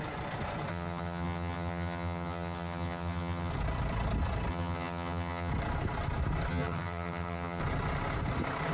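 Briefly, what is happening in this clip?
1995 International 4700 truck's diesel engine idling steadily. A few brief knocks come over it.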